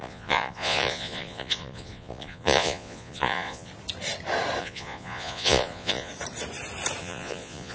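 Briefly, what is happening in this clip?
Close-up eating sounds of a person slurping wide noodles from a spicy broth and chewing.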